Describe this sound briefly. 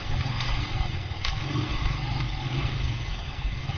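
Small commuter motorcycle's engine running at low speed, heard from the rider's seat.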